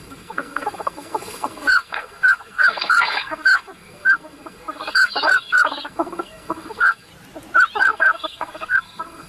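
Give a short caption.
Northern pintail calls.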